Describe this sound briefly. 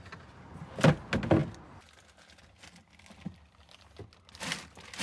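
Knocks and thuds of shopping being set down into a van's rear cargo area.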